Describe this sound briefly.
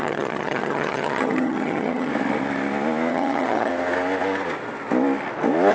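KTM 300 XC-W 300 cc two-stroke dirt-bike engine under way.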